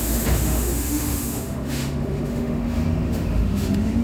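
Interior noise of a VMZ-5298.01 Avangard trolleybus under way: the steady whine of the drive and the rumble of the body, with a high hiss that cuts off about two seconds in and a sharp click near the end.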